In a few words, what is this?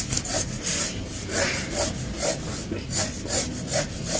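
pencil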